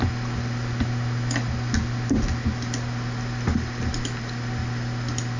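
A few scattered single clicks and taps from a computer mouse and keyboard, the loudest about two seconds in, over a steady low hum.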